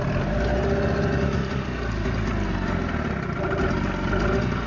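An engine running steadily, starting suddenly at the opening.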